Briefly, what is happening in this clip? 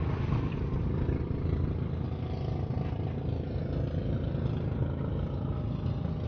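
Engine of a bangka outrigger boat running steadily, a continuous low drone.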